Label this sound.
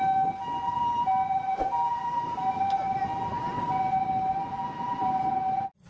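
ambulance siren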